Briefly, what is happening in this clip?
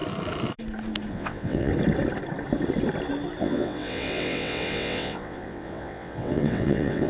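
Underwater sound.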